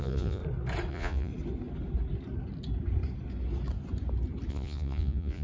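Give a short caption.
Ride on an SLI fixed-grip double chairlift: a steady low rumble.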